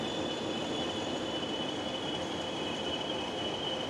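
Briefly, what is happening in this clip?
Two English Electric Class 20 diesel locomotives working in tandem, hauling a train, heard from a carriage window. Their engines drone with a steady high whistle over the running noise.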